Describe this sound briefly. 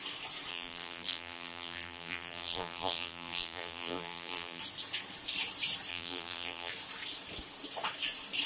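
Marinated quail pieces going into hot oil in a steel kadai.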